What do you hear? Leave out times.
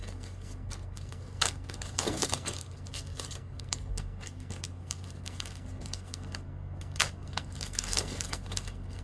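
Trading-card pack wrappers crinkling and tearing as packs are opened and the cards handled, giving irregular rustles and sharp crackles over a low steady hum.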